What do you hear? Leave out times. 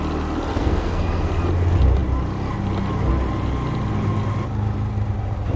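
Motorbike engine running while riding, with wind rumbling on the microphone.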